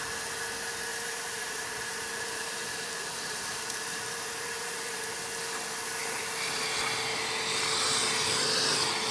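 Milwaukee M18 FUEL PACKOUT 2.5-gallon wet/dry vacuum running on its high setting with a steady whine, its nozzle sucking up a pile of dry sand. A brighter hiss rises about six and a half seconds in as the last of the pile is drawn up the hose.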